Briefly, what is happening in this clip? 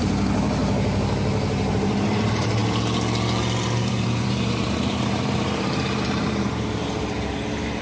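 Road traffic.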